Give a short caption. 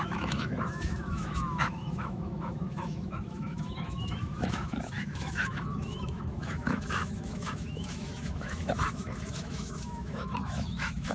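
A large long-haired dog rolling and wriggling on its back in bare soil and grass, its fur scraping and rustling against the ground. The dog gives drawn-out whines that rise and fall in pitch.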